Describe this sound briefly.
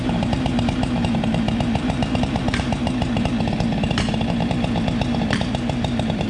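Two-stroke chainsaw cutting silver maple wood.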